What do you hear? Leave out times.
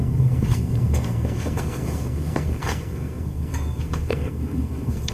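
Light metallic clinks and handling of a steel prop puller and an adjustable wrench as the puller's centre bolt is tightened against a bronze propeller.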